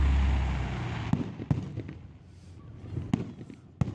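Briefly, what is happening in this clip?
Aerial fireworks shells bursting.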